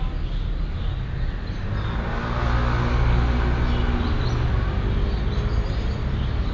Guangfu Rd., Central Dist., Taichung City - Bird shop
Bird shop, Traffic sound
Central District, Taichung City, Taiwan